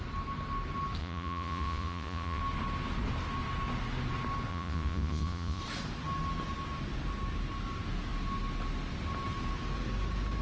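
City traffic rumble with a steady high-pitched whine running through it and a single knock about five seconds in.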